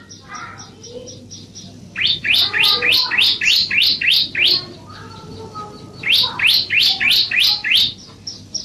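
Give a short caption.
Bar-winged prinia (ciblek) singing.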